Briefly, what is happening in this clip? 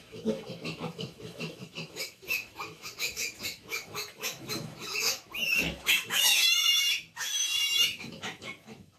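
Pigs grunting in quick short pulses.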